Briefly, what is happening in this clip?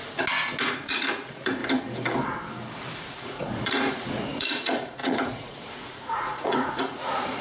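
Steel spanner clinking and ticking on the chain adjuster bolt and lock nut at the rear axle of a Honda CBF125.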